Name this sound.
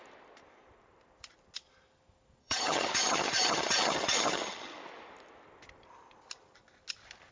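gunshot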